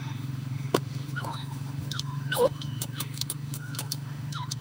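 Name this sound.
francolin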